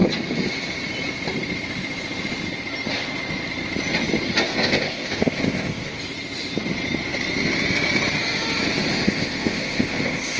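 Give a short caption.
Heavy earthmoving machine's diesel engine running under work, with a steady high whine over a rough rumble and a few sharp knocks.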